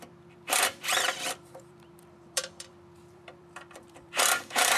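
Cordless power driver spinning in two short bursts, about a second in and again near the end, backing out the two quarter-inch bolts that hold a lawnmower engine's dipstick tube. A few small clicks come between the bursts.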